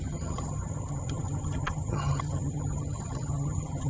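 Night insects keep up a steady, high-pitched chorus over a low rumble of handling noise. About one and a half seconds in there is a single sharp click and a brief rustle while the lure's hook is worked out of the fish's mouth.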